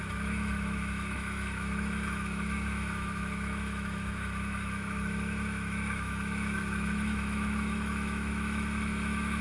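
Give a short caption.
ATV engine running steadily under way.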